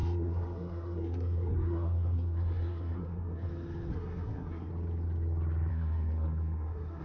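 Yamaha outboard motor idling steadily, a continuous low hum.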